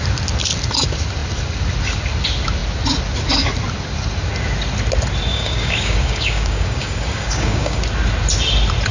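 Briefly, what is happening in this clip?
Outdoor ambience.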